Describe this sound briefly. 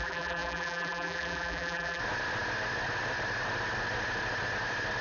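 Gyroplane's engine and propeller running at takeoff power through the takeoff roll and into the climb.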